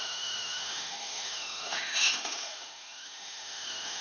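Hurricane cordless electric spin scrubber running, its spinning brush scrubbing the bathroom floor. The motor whine wavers in pitch as the pressure on the brush changes, with a brief louder scrape about two seconds in.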